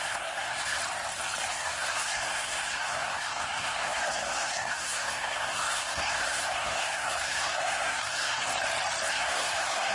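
Melted unsalted butter sizzling steadily in a stainless steel saucepan, getting slightly louder near the end. The sizzle is the butter's water boiling off as it heats toward browning.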